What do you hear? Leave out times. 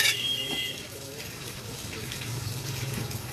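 A butcher's blade chopping beef on a wooden log block.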